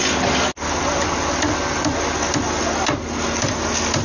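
Hammer blows, about two a second, over a steady machinery hum at a construction site, after a brief drop-out in the sound about a second in.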